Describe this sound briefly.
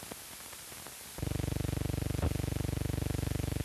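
Film soundtrack noise from the blank end leader of the reel.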